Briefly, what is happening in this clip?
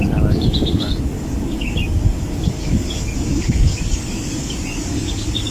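Sparrows chirping, many short high chirps scattered through the whole time, over a steady low background rumble.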